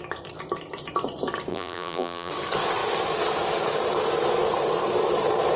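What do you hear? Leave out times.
Finely chopped onions going into hot oil in a pressure cooker.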